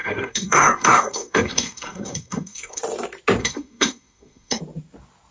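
A metal ladle stirring a metal pot of sago pearls in coconut milk, clinking and scraping against the pot's sides and bottom in quick irregular strokes, loudest about half a second in and stopping about four and a half seconds in.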